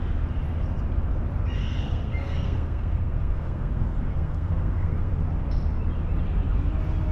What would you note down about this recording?
Köln, Mülheim, pedestrian bridge at the harbour, parakeets (Psittacula krameri) in the trees, quite common in Cologne. Pedestrians, bikers, a ship passing by, (Sony PCM D50, Primo EM172)